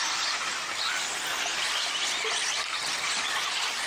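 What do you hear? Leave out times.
Radio-controlled 4WD off-road buggies racing on a dirt track: a steady, high-pitched whir from several small motors, rising and falling in pitch as the cars speed up and slow down.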